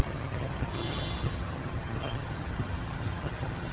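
Street traffic noise: a steady wash of road sound with scattered low thumps, and a faint high tone briefly about a second in.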